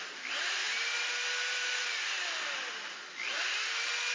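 Ryobi corded electric drill running free with no load, powered from a portable battery generator's outlet. It spins up to a steady whine just after the start, winds down, then spins up again about three and a half seconds in.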